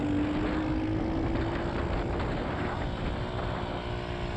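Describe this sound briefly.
SSR 125cc pit bike's small single-cylinder four-stroke engine under way, its pitch climbing repeatedly as the throttle is opened and dropping back each time it eases off.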